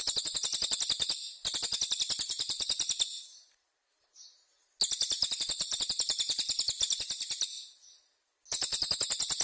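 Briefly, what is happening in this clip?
Brown cililin singing harsh, sharp, rapid-fire phrases.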